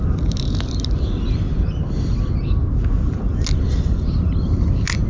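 Outdoor ambience: a steady low rumble with faint high chirps, likely distant birds, and a few sharp clicks, the loudest about five seconds in.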